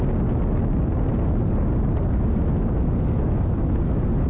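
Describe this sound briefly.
Steady, loud onboard rumble of a NITRA 22 race boat under way at speed: its V8 engine running, mixed with wind and water rushing past the hull.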